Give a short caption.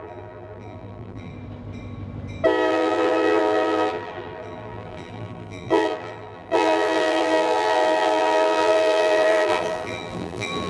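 A CSX diesel locomotive's multi-chime air horn sounds the grade-crossing signal.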